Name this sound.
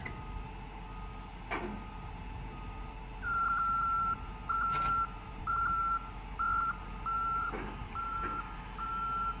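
backup alarm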